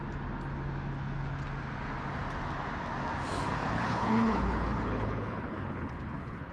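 A car passing close by on the street. Its tyre and engine noise swells to a peak about four seconds in and then fades, over a steady low traffic hum.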